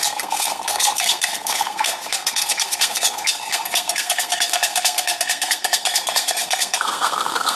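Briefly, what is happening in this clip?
A spoon beating sugar with a splash of the first espresso in a small stainless steel pitcher: rapid, continuous clinking strokes against the metal sides, whipping it into the sugar foam (espumita) for Cuban coffee.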